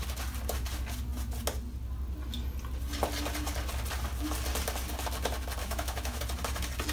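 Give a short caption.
Boar-bristle shaving brush working shaving-soap lather on the face.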